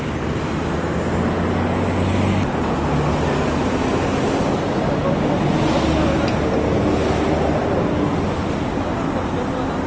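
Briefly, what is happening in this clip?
Toyota Crown police patrol cars rolling past slowly in a line, a steady engine and tyre noise that grows louder.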